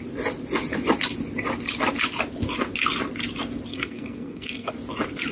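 A person chewing a mouthful of seasoned pumpkin-seed sprout namul, with faint, irregular crisp crunches a few times a second.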